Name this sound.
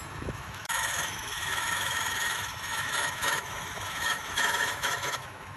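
wood lathe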